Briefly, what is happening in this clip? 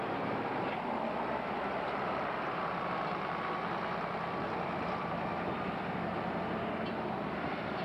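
Two Lamborghini tractor diesel engines, a Formula 115 pulling a Racing 165 that draws a seven-furrow plough, running steadily under ploughing load. The engine note wavers gently in pitch.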